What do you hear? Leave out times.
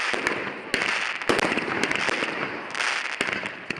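Aerial fireworks going off in quick succession: a steady run of sharp bangs from bursting shells, with dense crackling between them.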